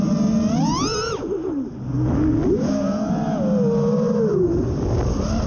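FPV quadcopter's electric motors whining, the pitch rising and falling with the throttle. A sharp climb in pitch comes just under one and a half seconds in, followed by a brief drop in loudness before the whine climbs again.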